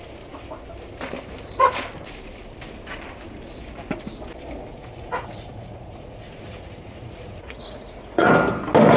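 Ripe tomatoes tumbling out of a metal bucket into an enamel bowl, a sudden loud clatter starting near the end. Before it, faint hens clucking in the background.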